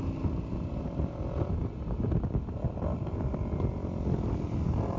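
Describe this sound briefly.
Sport motorcycle engines running close by.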